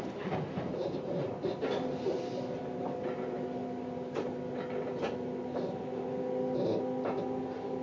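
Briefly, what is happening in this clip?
London Overground electric multiple unit running along the line, heard from the driver's cab: a steady rumble with the traction motors' whine as several held tones that slowly glide, and wheels clicking over rail joints.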